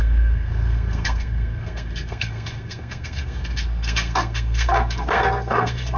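A dachshund chewing and crunching its food: scattered sharp clicks and wet mouth sounds, with a louder cluster of chewing noises about four and a half seconds in. A steady low hum runs underneath.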